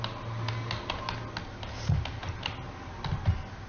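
Scattered clicks of a computer keyboard being worked by hand, with one louder thump about halfway through and a few softer knocks near the end.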